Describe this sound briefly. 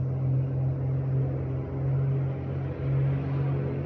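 A steady low machine hum with faint overtones, wavering slightly in strength.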